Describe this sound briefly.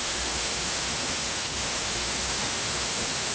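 Steady hiss of recording background noise with a faint, constant high-pitched whine.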